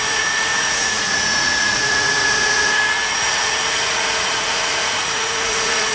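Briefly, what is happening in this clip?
DeWalt router on a Bob's E3 CNC machine running at speed, its quarter-inch down-cut spiral bit cutting purpleheart hardwood: a steady high whine over constant cutting noise, the pitch wavering slightly now and then.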